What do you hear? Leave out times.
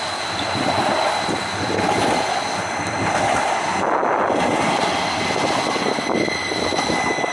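NJ Transit Kinki Sharyo light rail trams running on street track, a steady rush with many short clicks from the wheels on the rails.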